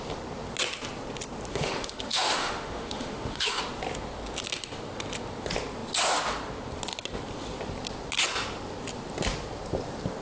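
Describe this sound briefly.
Clear packing tape being pulled off its roll in about twenty short, sharp rips at uneven spacing, as a plastic-wrapped box is taped shut.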